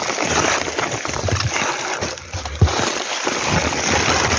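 Foil-lined bubble-wrap packaging being handled and pulled back inside a cardboard box, with a steady crinkling rustle and a few sharper crackles.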